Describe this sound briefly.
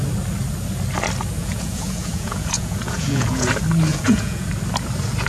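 Outdoor ambience.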